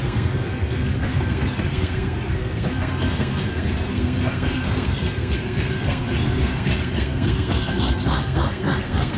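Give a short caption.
Union Pacific coal train's hopper cars rolling slowly through a grade crossing, a steady heavy rumble with wheels clacking on the rails, while the crossing bells keep ringing.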